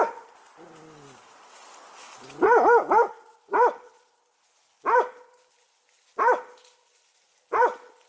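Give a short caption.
An animal barking.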